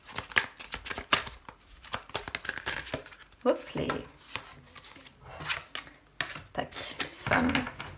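Oracle cards handled in the hands and laid on a table: the deck is shuffled and sorted, and cards are slid out and set down. This gives many short, crisp card clicks and snaps at an uneven pace.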